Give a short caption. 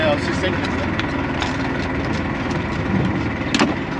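Hand-shucking scallops with a knife: sharp clacks of the knife and shells, about half a dozen at uneven intervals, over steady background noise.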